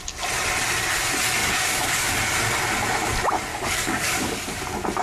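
Tomato puree sizzling and hissing as it hits the hot kadai over the fried masala paste. A few scrapes and taps of the spatula on the pan come near the end.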